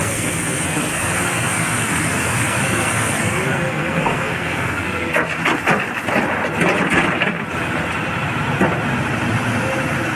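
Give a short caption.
Hydraulic excavator's diesel engine running steadily.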